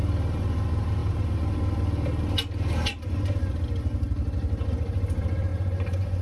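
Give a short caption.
Off-road vehicle engine running steadily at low speed on a rough forest trail, with a few sharp knocks and rattles.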